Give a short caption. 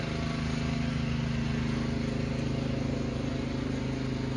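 Simplicity garden tractor engine running steadily while it tows a weighted tine dethatcher across the lawn, growing slightly quieter as it moves away.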